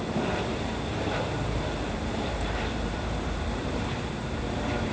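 Steady low mechanical rumble with a faint steady hum over it, like an engine or machine running continuously.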